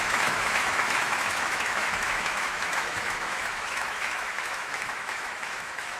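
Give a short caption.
Audience applauding, a dense mass of clapping that gradually fades away.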